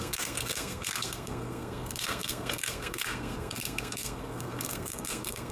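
Kitchen shears cutting through the shell of a cooked Alaskan king crab leg: a run of sharp, irregular crunching snips and cracks.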